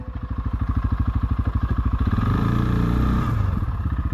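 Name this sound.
ATV engine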